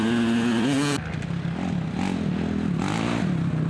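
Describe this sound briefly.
Dirt bike engines revving and easing off over and over, the pitch rising and falling as they are ridden. The sound changes abruptly several times as different bikes are heard.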